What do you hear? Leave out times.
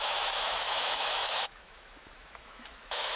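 P-SB11 spirit box hissing with steady radio static as it sweeps through radio frequencies.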